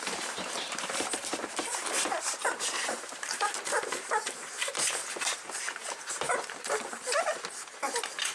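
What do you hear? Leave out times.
Newborn puppies suckling from their mother: many faint, short squeaks and whimpers mixed with small wet clicks.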